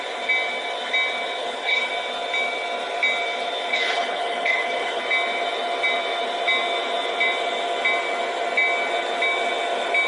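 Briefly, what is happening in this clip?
Onboard diesel sound system of a Lionel Legacy SD70ACE O-gauge model locomotive, playing a steady engine drone as the model rolls along.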